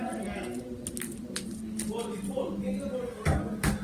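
Wet slime being worked and pulled off hands, with a few small sticky clicks. Near the end come two sharp, loud knocks close together.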